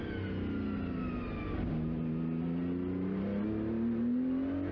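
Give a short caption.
BMW M4 GT3 race car's twin-turbo straight-six engine heard from inside the cockpit under hard acceleration, its pitch climbing in long sweeps and falling back at each gearshift.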